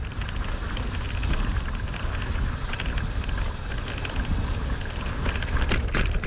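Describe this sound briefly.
Electric mountain bike riding over a dry, leaf-covered dirt and gravel track: wind rumbling on the microphone, with a constant crackle and rattle of tyres over leaves and stones.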